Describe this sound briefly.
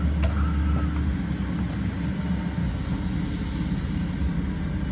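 Kobelco SK140SR excavator running steadily while levelling soil with its tiltrotator bucket.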